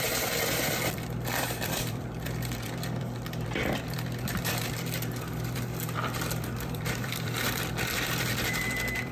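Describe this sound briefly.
Kitchen prep handling noise on a countertop.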